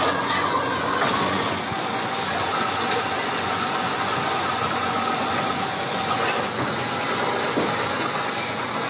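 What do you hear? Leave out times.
Metal lathe turning a tractor differential case: the cutting tool scrapes the spinning casting with a steady metallic squeal and hiss, broken by a few short knocks.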